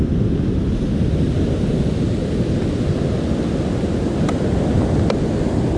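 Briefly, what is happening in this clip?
Ocean surf breaking and washing up a sandy beach, its hiss rising and falling, over a steady rumble of wind on the microphone.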